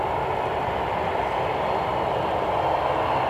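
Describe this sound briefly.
Jet engines of a Boeing 777-200ER on its landing roll: a loud, steady rushing noise with no breaks.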